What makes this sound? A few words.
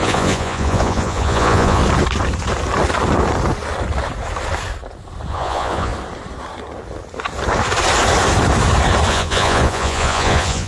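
skiing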